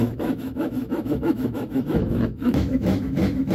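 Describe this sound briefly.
Hand saw cutting through a plywood sheet in steady back-and-forth strokes.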